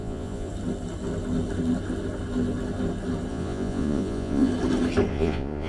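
Restored 8-inch bench drill press running with a steady motor hum while its bit cuts into a metal strip, with the cutting noise growing louder for a moment near the end.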